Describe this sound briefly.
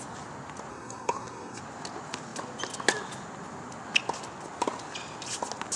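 Tennis rally on a hard court.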